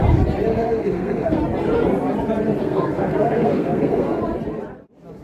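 Chatter of many boys' voices talking over one another, no single voice standing out. It cuts off suddenly about four and a half seconds in, then voices return.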